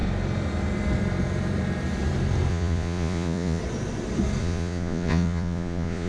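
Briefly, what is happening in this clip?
Valmet 840 forwarder's diesel engine running steadily.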